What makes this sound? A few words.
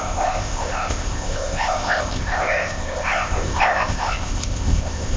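hound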